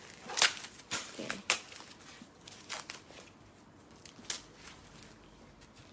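White packing paper crinkling and rustling as it is handled and pulled away from a new handbag: several short, sharp crackles close together at the start, then fewer and softer ones, with one more crackle near the middle.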